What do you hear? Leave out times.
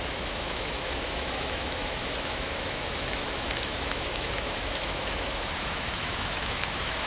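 Steady rain falling, an even hiss, with a few short sharp ticks scattered through it.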